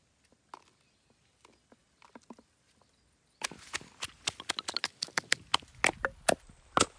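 A wooden pestle pounding garlic cloves and red chillies in a wooden mortar: a rapid run of sharp knocks, about five a second, starting about three seconds in. Before it, a few faint taps as the cloves and chillies are dropped into the mortar.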